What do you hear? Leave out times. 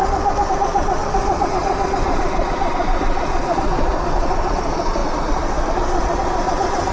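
Electric bike motor whining steadily while riding, a two-tone whine that wavers slightly with speed, over a low rumble of wind and tyres on dirt.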